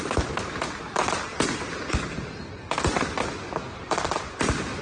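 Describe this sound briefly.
Aerial fireworks bursting in quick succession: many sharp bangs and cracks over continuous crackling.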